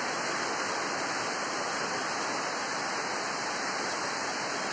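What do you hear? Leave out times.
Heavy rain falling steadily: a dense, unbroken hiss.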